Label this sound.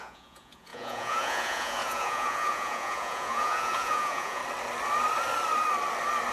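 stand mixer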